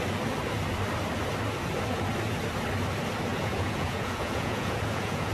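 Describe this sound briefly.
Small mountain waterfall cascading over mossy boulders and splashing into a pool: a steady, full rush of falling water.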